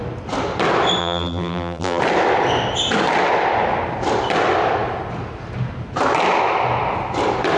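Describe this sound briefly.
A squash rally.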